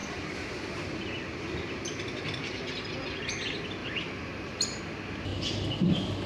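Small caged birds, budgerigars and canaries, chirping in short high calls that come more often in the second half, over a steady background hum.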